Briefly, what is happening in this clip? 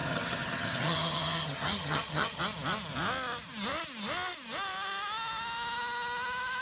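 Serpent Vector NT's .21 nitro engine running with the car up on a stand and its wheels spinning free, revved up and back down over and over, the pitch climbing through each rev.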